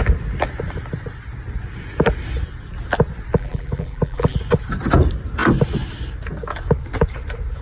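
Driver's door of a 2004 Chevrolet Silverado pickup being opened: sharp clicks and knocks from the handle and latch, the loudest pair about four and a half seconds in, over low rumble from handling and wind on the microphone.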